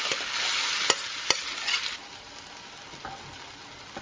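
Chopped onion, tomato and capsicum mixture sizzling loudly as it goes into hot mustard oil in a frying pan, with a few sharp knocks against the pan. About two seconds in, the sizzle drops to a much quieter frying hiss.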